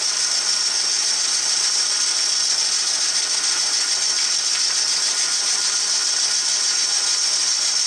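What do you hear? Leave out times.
Metal lathe taking a cut on a steel part with a carbide insert tool: a steady cutting hiss over the running motor, which bogs a bit under the load because the old motor is wearing out.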